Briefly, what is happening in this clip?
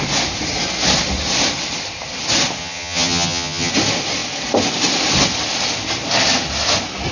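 Household handling noise: cloth rustling, soft footsteps and scattered light knocks and clicks.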